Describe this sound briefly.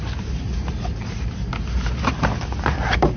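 Hands handling a CD and DVD package's paper.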